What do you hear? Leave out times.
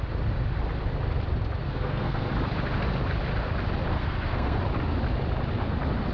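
Motor scooter riding along at speed, its engine hum mixed with heavy wind rush on the microphone.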